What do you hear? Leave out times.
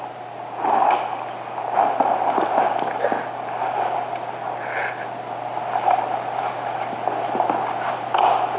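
Firefighters getting into turnout gear: fabric rustling, footsteps and scattered knocks and clicks over a steady low hum. The sound changes abruptly several times as the scene cuts.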